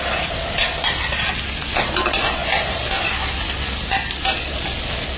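Minced shallot and garlic sizzling in butter and olive oil in a stainless steel sauté pan, with a steady hiss and repeated sharp clicks and scrapes of a utensil against the pan as they are stirred.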